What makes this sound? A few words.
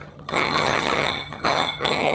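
ceramic tile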